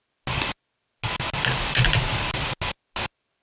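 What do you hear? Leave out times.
Sprue cutters snipping a part off a plastic model-kit sprue.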